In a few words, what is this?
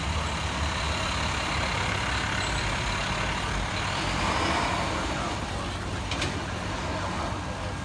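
fire truck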